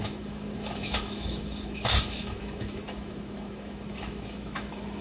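Light clicks and taps from handling a telescoping tripod with flip-lock leg clamps, with one sharp click about two seconds in, over a faint steady low hum.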